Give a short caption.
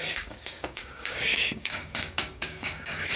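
Puppy licking and mouthing close up.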